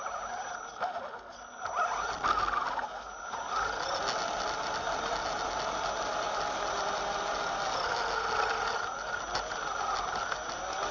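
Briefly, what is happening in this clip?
Axial Wraith RC rock racer's electric motor and two-speed gearbox (set on high) whining as it drives, the pitch rising and falling with throttle and speed and dipping briefly several times when the throttle eases off. Heard close up from the car's on-board camera.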